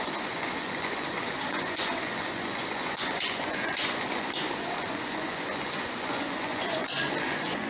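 Malpua batter sizzling steadily as it deep-fries in hot oil over a medium flame. A handful of sharp clinks, about six in all, come from a wire-mesh spider strainer touching the metal pan.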